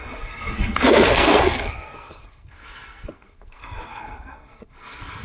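A hooked musky thrashing at the surface beside a kayak, with one loud splash about half a second in, then softer water sounds as it is played on the line.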